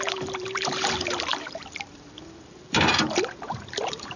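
A hooked pike thrashing and splashing at the water's surface, with one sharp, loud splash about three seconds in. Behind it a wolf howls, a long steady note that drops lower about one and a half seconds in and then fades.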